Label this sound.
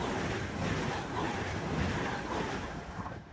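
train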